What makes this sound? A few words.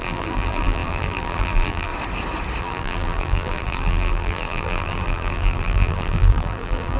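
wind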